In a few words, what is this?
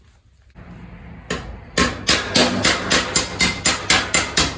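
body hammer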